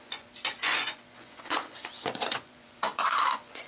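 Cutlery and dishes clinking and knocking in a series of separate sharp clicks, with short rustles of handling in between.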